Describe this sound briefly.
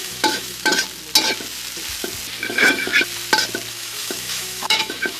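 A perforated metal spatula scraping and clinking against a large steel pan as crumbled fried fish is stir-fried, with a light sizzle underneath.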